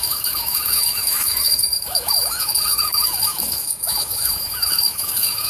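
Steady, high-pitched chorus of night insects, with some faint wavering tones underneath.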